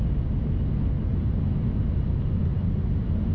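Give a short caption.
Sanyo Shinkansen bullet train running at speed: a steady low rumble at an even level.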